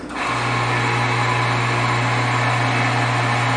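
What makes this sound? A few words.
espresso machine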